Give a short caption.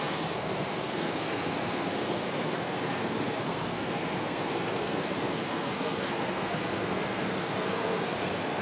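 Steady rush of water and wind: an even noise that runs on without breaks or single events.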